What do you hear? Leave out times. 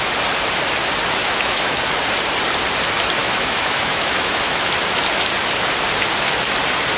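Steady rain falling on wet ground: an even hiss made of many small drop impacts splashing into shallow puddles.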